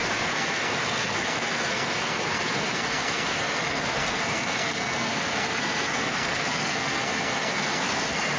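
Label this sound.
steam car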